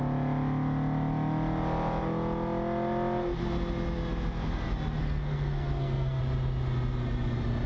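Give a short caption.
Racing car engine running at high revs, its pitch climbing and falling in long sweeps.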